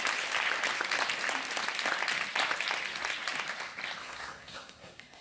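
Audience and choir children applauding, the clapping dying away over the last couple of seconds.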